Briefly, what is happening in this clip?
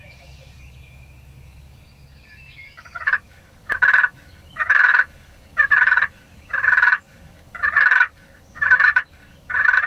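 Turkey yelping.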